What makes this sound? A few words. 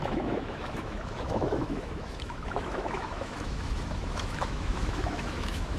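kayak paddle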